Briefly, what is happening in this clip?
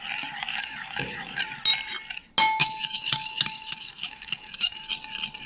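Metal spoon stirring coffee in a ceramic bowl, scraping and clinking against the sides.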